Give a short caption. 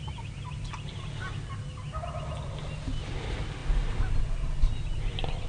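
Rio Grande wild turkeys gobbling, a rattling call repeated several times.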